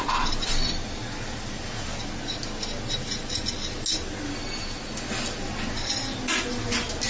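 A few light metallic clicks and clinks of a spoon against a steel plate, the sharpest about four seconds in and again about six and a half seconds in, over faint hiss.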